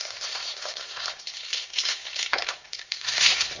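Plastic wrapping around a graphics card crinkling and rustling as it is handled and lifted out of its box, in irregular bursts that grow louder near the end.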